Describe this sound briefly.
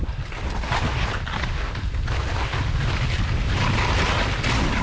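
Wind buffeting a GoPro action camera's microphone as a skier descends, a steady low rumble.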